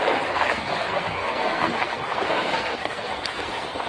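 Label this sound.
river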